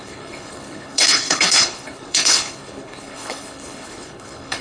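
Metal fork clinking and scraping against a ceramic plate: a quick run of clinks and short scrapes just over a second in, one more sharp clink about halfway, then a couple of faint ticks.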